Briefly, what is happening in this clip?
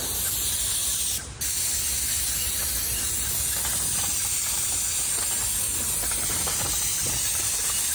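Paint spray gun hissing as it sprays primer onto brick.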